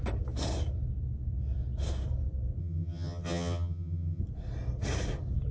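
A man breathing heavily close to the microphone: four breaths about a second and a half apart, over a low steady rumble.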